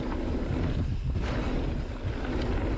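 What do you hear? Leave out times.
Wind buffeting a mountain biker's action-camera microphone, with tyre noise and knocks and rattles from the bike over rough trail.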